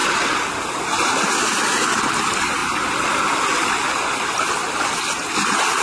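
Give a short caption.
Small ocean waves breaking and washing up the shore.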